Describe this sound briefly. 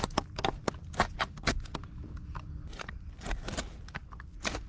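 Feet stamping and shuffling on loose soil strewn with roots and twigs.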